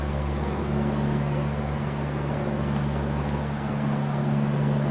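Pickup truck engine idling: a steady low hum.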